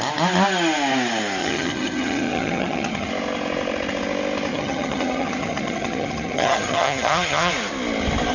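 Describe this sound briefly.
Stihl MS 661 C two-stroke chainsaw running at full throttle while cutting through a log, its high engine note dipping slightly under load.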